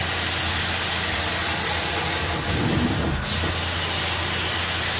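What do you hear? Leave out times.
Carpet-extraction wand and machine running: a steady suction hiss over a constant motor hum.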